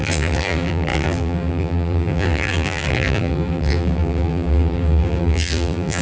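Plastic Little Bites snack pouch being handled, giving short crinkles and clicks every second or so, mixed with mouth smacks as sticky fingers are licked.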